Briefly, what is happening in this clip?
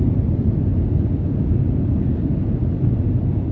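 Steady low rumble of a jet airliner's engines and wheels, heard from inside the cabin as the plane rolls along the runway.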